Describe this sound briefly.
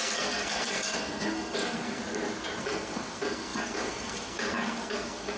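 Metal clanks and rattling from a coin-operated manual napkin vending machine being worked to dispense a napkin.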